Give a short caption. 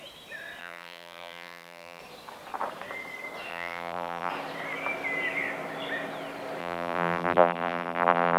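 Birds singing while a car drives up.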